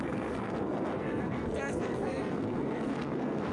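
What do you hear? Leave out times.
Wind buffeting a handheld camera's microphone, a loud steady rumble with a man's voice talking faintly underneath it.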